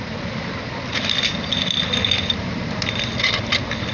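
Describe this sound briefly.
Plastic domino tiles from a toy domino train set clicking and clattering against each other and a hard tabletop as they are handled.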